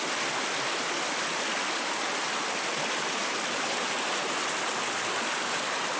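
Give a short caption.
A creek rushing over rocks in small cascades of white water: a steady, even rush.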